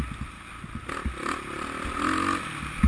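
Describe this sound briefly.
Suzuki RM-Z450's single-cylinder four-stroke engine under way, revving up and dropping back again and again as the throttle opens and closes while riding motocross. Wind buffets the helmet-mounted microphone, and short knocks come from the bike hitting the rough ground.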